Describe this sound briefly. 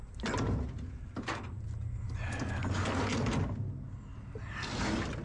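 A push lawn mower being heaved onto a steel trailer bed.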